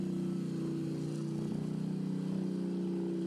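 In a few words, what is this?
buggy engine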